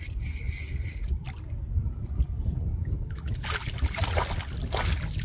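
Hooked redfish (red drum) thrashing and splashing at the water's surface beside the canoe, a run of sharp splashes starting about three and a half seconds in, over a steady low rumble.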